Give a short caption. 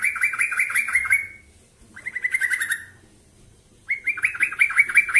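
Male yellow-vented bulbul singing its challenge to rivals.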